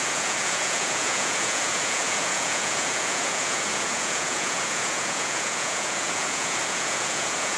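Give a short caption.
Steady rainfall, an even, unbroken hiss.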